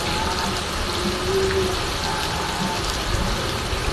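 Steady heavy rain falling on a clay-tiled roof and pouring off the eaves, with a few faint, brief tonal calls in the background.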